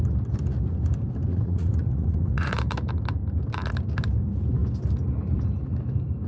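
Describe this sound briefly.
Steady low rumble of a car's engine and tyres heard from inside the cabin while driving slowly.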